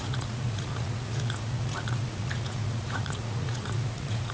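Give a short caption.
Greyhound licking frozen dog ice cream out of a small paper cup.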